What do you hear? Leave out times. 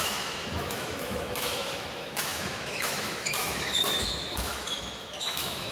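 A badminton rally.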